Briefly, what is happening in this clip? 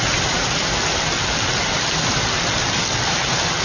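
Steady rain falling on garden foliage, an even hiss without letup.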